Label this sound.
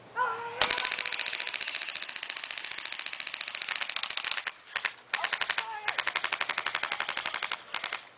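gun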